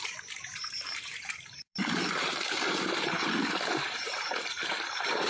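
Shallow water splashing and trickling around a net full of live fish as they are picked out by hand. The sound cuts out for an instant about one and a half seconds in, and the splashing is busier after that.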